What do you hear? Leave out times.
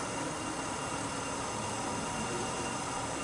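Mercedes-Benz W124's M103 straight-six idling steadily while its mixture duty cycle is being measured.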